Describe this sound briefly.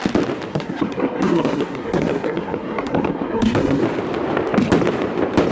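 Aerial fireworks bursting overhead: a dense, unbroken run of sharp bangs and crackles in quick succession.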